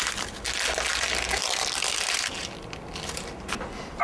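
Gift-wrapping paper crinkling and rustling as a present is unwrapped, in several dense bursts over the first two and a half seconds, then a few light rustles.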